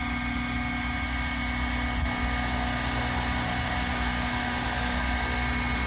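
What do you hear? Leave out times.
Roban EC130 800-size electric scale RC helicopter flying.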